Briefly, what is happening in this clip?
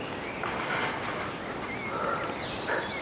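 A cat licking an ice cream, giving faint scattered wet clicks of its tongue, over a steady high insect trill.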